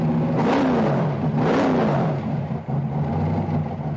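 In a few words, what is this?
car engine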